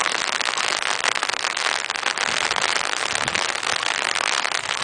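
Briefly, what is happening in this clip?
Rain falling on an umbrella held just overhead: a steady, dense crackle of many small drop impacts that keeps up at an even level.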